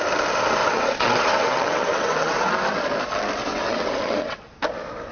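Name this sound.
skateboard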